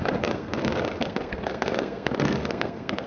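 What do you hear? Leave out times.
Aerial fireworks going off in rapid succession: a dense stream of bangs and crackling.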